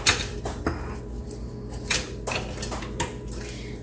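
A chrome two-slice toaster being loaded with bread and its lever pressed down: about six light clicks and knocks spread over a few seconds.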